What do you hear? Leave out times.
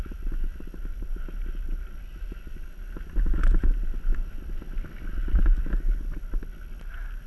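Wind buffeting the camera microphone and tyres rumbling over a dirt singletrack on a mountain bike descent.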